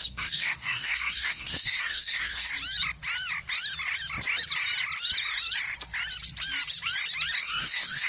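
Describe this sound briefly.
Dense, loud chorus of many small birds chirping and twittering in rapid, overlapping high calls: a bird-lure (suara pikat) recording played to draw birds in.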